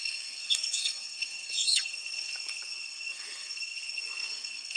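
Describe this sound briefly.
Steady high-pitched insect drone, typical of cicadas or crickets.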